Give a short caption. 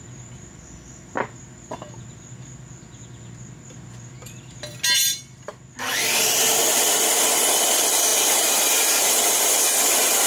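Scattered knocks and taps of a claw hammer working nails out of old, dry wooden braces, over a steady high whine.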